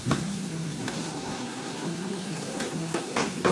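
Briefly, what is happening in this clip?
Ground meat and diced onions sizzling in a frying pan, stirred and scraped with a metal slotted spatula.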